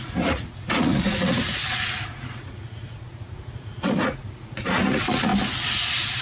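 Hands rubbing and sliding over a large cardboard box as it is handled and turned, in two stretches of scraping, one about a second in and a longer one from about four seconds, with a few light knocks.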